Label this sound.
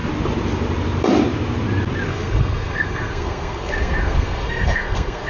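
pumpkin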